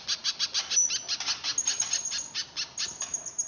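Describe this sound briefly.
Little spiderhunter singing a long, harsh chatter.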